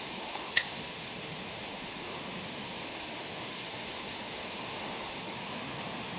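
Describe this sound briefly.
Steady rushing of a shallow river flowing.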